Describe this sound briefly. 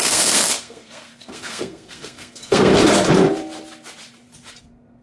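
MIG welder laying weld beads on steel plate with the heat set high.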